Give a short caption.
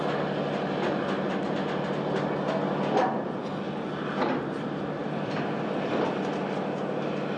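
Steady engine drone of the train hauling a Soyuz rocket on its rail transporter, with a few sharp clanks from the rail cars.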